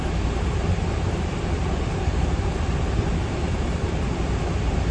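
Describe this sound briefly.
Floodwater rushing steadily over river rocks, mixed with the low rumble of the excavator's diesel engine as it works.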